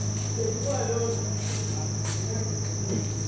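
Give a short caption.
Steady high-pitched chorus of crickets over a low, even electrical hum, with a few faint scattered noises.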